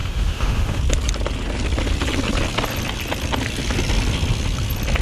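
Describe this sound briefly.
Mountain bike in motion on a rough trail: wind buffeting the microphone over the rattle and crunch of the bike, with many small knocks.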